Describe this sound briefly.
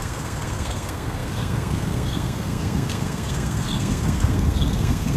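Distant diesel rumble of a VT 98 Uerdingen railbus, growing slowly louder as it draws nearer.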